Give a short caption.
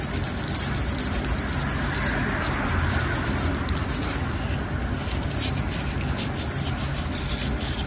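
A soft toothbrush scrubbing a cat's teeth: quick, irregular, scratchy bristle strokes.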